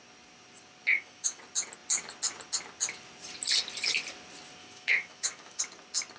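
Hand-pump bottle of sea salt hair spray being spritzed over and over, short hissing sprays about three a second, with one longer, louder spray near the middle.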